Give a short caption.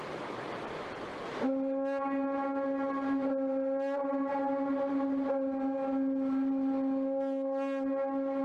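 Conch shell horn blown in a sea cave.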